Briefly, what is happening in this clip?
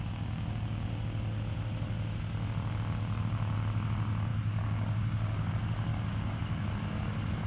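Douglas C-47 Skytrain's two Pratt & Whitney R-1830 radial engines running at low taxi power with propellers turning: a steady low drone that grows gradually louder as the aircraft taxis closer.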